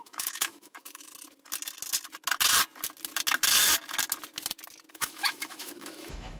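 Cordless power driver running lock nuts down onto the seat mounting studs in two short bursts, about two and a half and three and a half seconds in. Light clicks and scrapes of washers, nuts and plastic parts being handled come between them.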